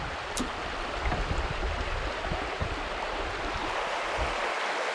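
Steady rush of river water running over a shallow rocky riffle, with a low rumble underneath that drops away about four and a half seconds in.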